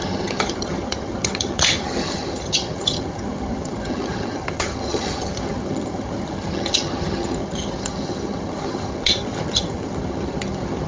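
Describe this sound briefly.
Small, irregular plastic clicks and snaps as bits of support material are picked and broken off 3D-printed plastic parts with a pocket-knife blade, with a few faint scrapes.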